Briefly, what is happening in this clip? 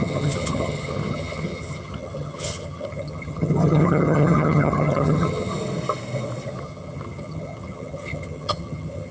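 Scuba diver's regulator breathing underwater.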